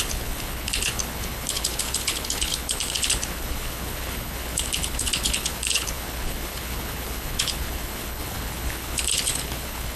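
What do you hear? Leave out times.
Typing on a computer keyboard in short bursts of keystrokes with pauses between.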